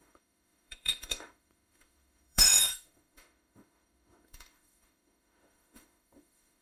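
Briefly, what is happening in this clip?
Metal-on-metal clinks and clanks of a steel 6-inch Bison three-jaw chuck being fitted onto a milling machine's universal head.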